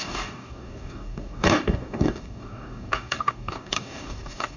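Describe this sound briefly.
Small precision screwdriver scraping and clicking against the screws and plastic underside of a Logitech M570 trackball as its case screws are worked out. Spells of scratchy scraping alternate with many sharp little clicks of plastic being handled.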